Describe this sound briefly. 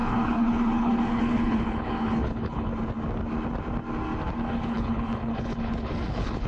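RiMO electric go-kart motor whining steadily while driving, over a constant rushing noise.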